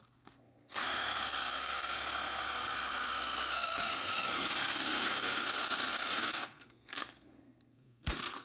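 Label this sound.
power drill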